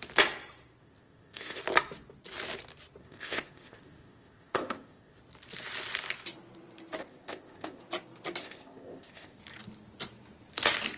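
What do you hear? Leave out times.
Crunchy foam-bead slime crackling densely as a hand presses into a bowl of white foam beads.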